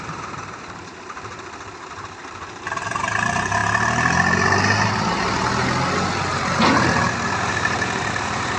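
Swaraj 735 FE tractor's three-cylinder diesel engine idling, then revved hard about two and a half seconds in as the tractor pulls its loaded trailer through river water, with water churning around the wheels. A single sharp knock about six and a half seconds in.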